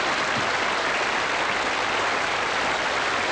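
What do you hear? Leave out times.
Studio audience applauding, steady clapping throughout.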